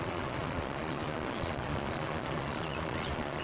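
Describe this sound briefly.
Outdoor garden ambience: birds chirping in short, high calls again and again over a steady low background noise.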